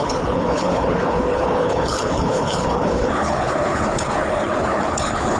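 Close-miked eating: biting and chewing a mouthful of salad and grilled eel, with a few sharp clicks and crunches, over a steady background hum.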